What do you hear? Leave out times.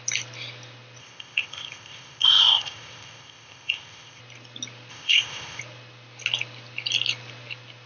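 Close-miked chewing and wet mouth smacks of a person eating pizza: a scatter of short clicks and smacks.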